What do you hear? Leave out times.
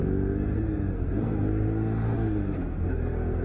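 A 125cc Honda Grom-clone motorcycle engine heard from the rider's seat under way. It revs up and drops back at each gear change several times.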